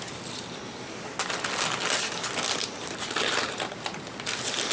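Small plastic bags of sequins crinkling as they are handled, in a run of faint, irregular rustles from about one and a half seconds in.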